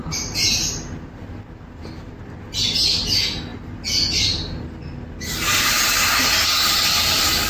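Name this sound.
frying chicken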